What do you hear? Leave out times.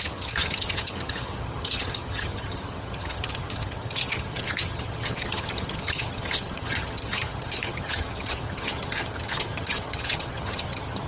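Ratchet wrench turning the rocker-shaft bolts on a Nissan H20 engine's cylinder head, clicking in irregular runs.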